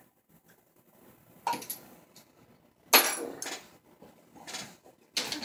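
Small handling knocks and a clink on a desk, then a plastic trigger spray bottle spraying water onto a CD lying on a towel near the end.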